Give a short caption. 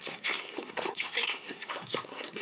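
Close-up eating sounds: steady chewing with crunchy bites of chonggak (ponytail radish) kimchi and noodles. There are many small clicks and a few louder bursts.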